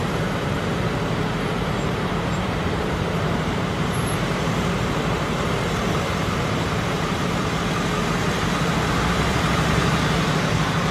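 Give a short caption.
Engines of a slow-moving line of ambulances and emergency vehicles, a steady low hum.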